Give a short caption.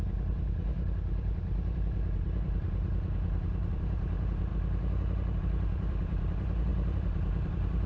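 Yamaha R1 inline-four motorcycle engine breathing through a Graves aftermarket exhaust, accelerating in several short pulls whose pitch climbs and breaks off between gear changes.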